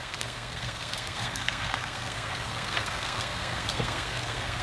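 Chicken, peppers and onions sizzling steadily in a large cast iron skillet on a wood stove, with a few faint clicks of metal tongs as the food is stirred.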